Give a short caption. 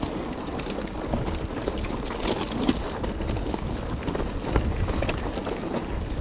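Mountain bike descending a rough, loose trail: the tyres crunch over stones, the bike rattles with irregular knocks and thumps, and wind buffets the microphone throughout.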